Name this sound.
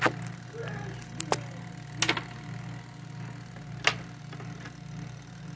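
handling noise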